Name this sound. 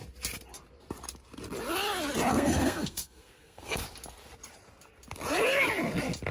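zipper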